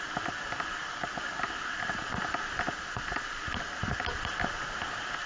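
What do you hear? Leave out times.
Bicycle rolling over a worn asphalt path, heard from a camera mounted on the rider or the bike: irregular clicks and rattles from bumps in the surface over a steady rolling hiss.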